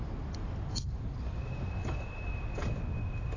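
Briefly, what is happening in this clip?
City street traffic and road noise heard from a moving bicycle, with a low rumble throughout.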